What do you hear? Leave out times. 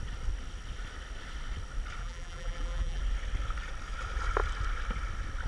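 Kayak forward paddle strokes, heard from a camera at the waterline: water washing and sloshing over a low rumble.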